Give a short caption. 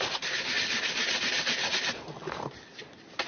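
A shoe brush swept rapidly back and forth over the shell cordovan leather of an Alden 990 shoe: a fast, steady scrubbing.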